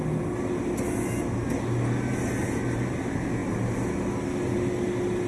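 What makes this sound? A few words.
machinery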